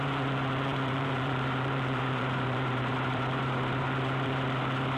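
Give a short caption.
Motorcycle engine at a steady cruise, heard from on board the moving bike over a constant rush of wind and road noise.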